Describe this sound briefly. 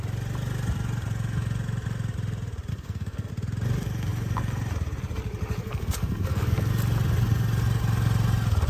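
Honda scooter's single-cylinder engine approaching, getting steadily louder.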